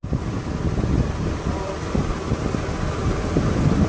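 Steady low rumbling noise of air buffeting a clip-on microphone, a fluttering wind-like roar with no other distinct sounds.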